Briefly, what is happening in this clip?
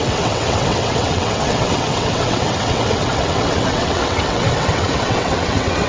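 Water pouring down a partly frozen waterfall and under its ice, a steady, even rushing.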